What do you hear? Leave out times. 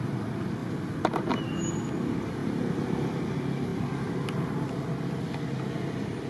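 Steady outdoor background noise, a low even rumble like distant traffic or wind.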